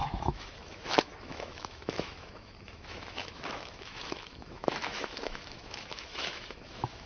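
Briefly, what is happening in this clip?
Footsteps tramping through dry weeds and brush, with irregular rustling of vegetation as people walk, and a single sharp knock late on.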